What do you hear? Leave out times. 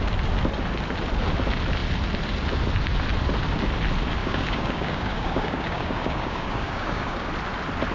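Wind rushing over the microphone during a bicycle ride.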